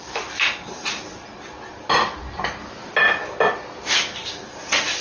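Dishes and utensils clinking: a handful of separate knocks and clinks, the sharpest about two and three seconds in, some with a short ring.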